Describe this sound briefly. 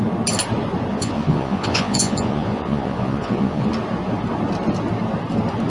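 Casino chips clicking as they are picked off a stack and set down on a felt craps layout: about a dozen light, irregularly spaced clicks.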